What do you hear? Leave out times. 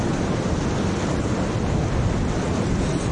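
Loud, steady rush of whitewater churning around an inflatable raft running a river rapid, with wind on the microphone.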